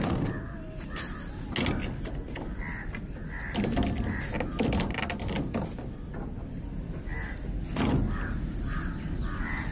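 Crows cawing, scattered single calls and then a quick run of caws in the second half, with a few sharp knocks and clicks in between.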